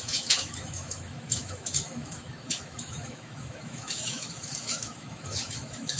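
Metal kitchen tongs turning chunks of potato and carrot on a foil-lined tray: scattered light clicks of the tongs and crinkles of aluminium foil.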